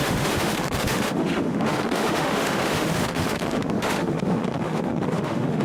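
Strong tropical-storm wind blasting across the microphone: a loud, steady rush of wind noise that eases briefly about one and a half seconds in and again about four seconds in.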